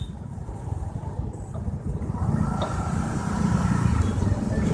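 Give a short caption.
Riding through wet town traffic.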